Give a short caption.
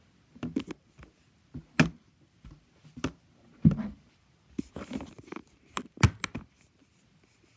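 Handling noise.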